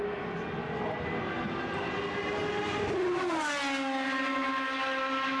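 Rebellion Lola B12/60 Toyota LMP1 prototype's V8 engine running at high revs on track, a steady high note that glides smoothly down in pitch about three seconds in, then holds at the lower pitch.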